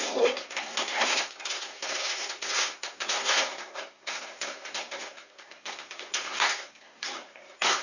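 Plastic printer casing parts clicking and rattling in quick, irregular clatters as a cover is handled and pulled free, with a couple of sharper knocks near the end.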